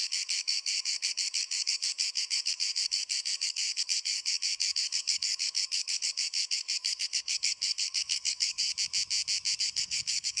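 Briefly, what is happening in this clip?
Cicadas calling in a loud, unbroken chorus: a dense, very fast pulsing buzz that holds steady throughout.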